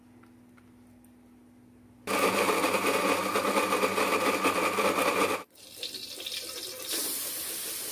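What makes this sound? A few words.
blender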